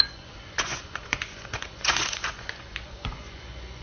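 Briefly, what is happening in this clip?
Scattered light clicks and taps of handling in the kitchen.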